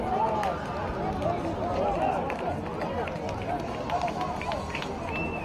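Many children's voices shouting and calling over one another during youth football play, high-pitched and with no clear words, with a few sharp knocks.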